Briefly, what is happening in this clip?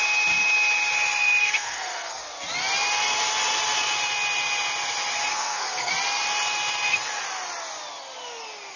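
Corded electric drill spinning a wire cup brush against a rusty axe head, scrubbing off surface rust: a steady motor whine with the scratch of the wire bristles.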